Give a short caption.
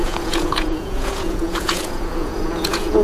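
Flies buzzing steadily around a hare carcass, with irregular sharp clicks and crackles as a big hairy armadillo chews and tears at the meat.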